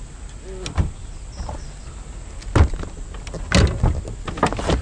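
A few scattered knocks and clunks from movement in a small fishing boat, with a faint short squeak about a second in.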